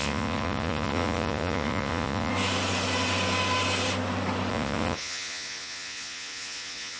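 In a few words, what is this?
machinery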